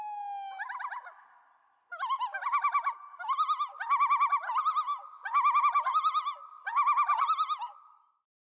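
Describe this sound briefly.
Common loon calling.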